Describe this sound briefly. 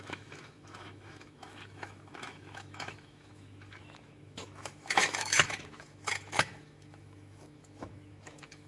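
Steel garden hoe scraping and chopping through soil and weeds, a run of short scrapes and clinks.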